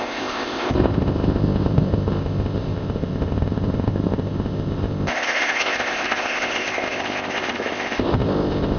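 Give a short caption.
Mil Mi-8/Mi-17 twin-turbine transport helicopter in flight: steady rotor and turbine noise heard from inside the cabin.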